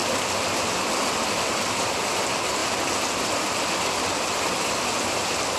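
Heavy monsoon rain falling steadily, an even hiss with no breaks.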